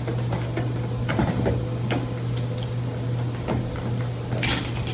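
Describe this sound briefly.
Kittens' claws snagging and scratching on a cat tree's sisal-rope post and carpeted platform as they climb and wrestle.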